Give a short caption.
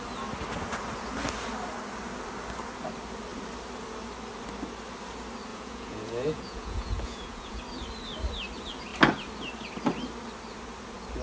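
Honeybees from a freshly installed package buzzing around an open top bar hive in a steady hum.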